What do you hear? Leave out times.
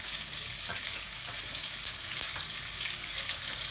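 Pasta and margarine sizzling faintly in a stainless steel saucepan as it is stirred with a plastic slotted spoon.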